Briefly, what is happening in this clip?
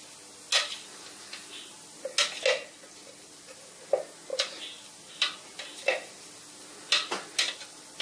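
A spatula knocking and scraping against a plastic blender jar and the rim of a bowl while leftover puree is scraped out.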